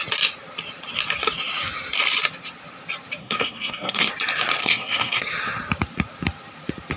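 Flat plastic geometric shapes being handled and sorted by hand: faint, irregular light clicks of plastic pieces knocking together and on a surface, with a few brief rustles.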